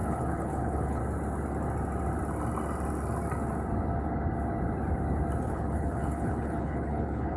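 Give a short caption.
Single-thread chain-stitch fur sewing machine running steadily at high speed, overcasting the edge of a fabric strip.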